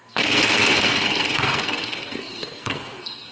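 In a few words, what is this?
basketball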